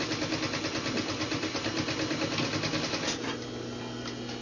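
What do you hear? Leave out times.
Industrial sewing machine stitching a close edge stitch on a cloth cap.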